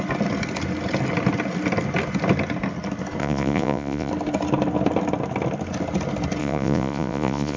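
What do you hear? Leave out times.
Cast-iron meat grinder running steadily with a mechanical hum and dense crackle as it shreds uninflated rubber balloons.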